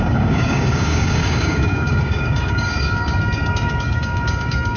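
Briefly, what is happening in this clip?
Union Pacific manifest freight train's last autorack cars rolling past with a low rumble that fades as the train moves away.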